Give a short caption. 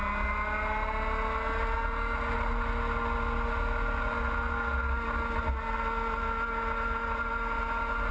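Two-stroke racing kart engine at full throttle. Its pitch climbs along the straights and drops sharply when the driver brakes for corners: several short climbs.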